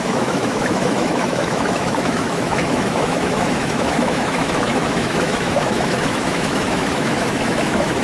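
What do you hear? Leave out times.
Stream water rushing and splashing over rocks in a steady rush.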